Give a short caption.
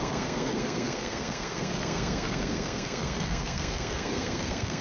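Thick tomato sauce sizzling in a steel pot while a wooden spatula stirs it, a steady crackling hiss.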